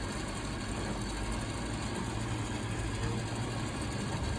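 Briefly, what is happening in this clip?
Ice maker running.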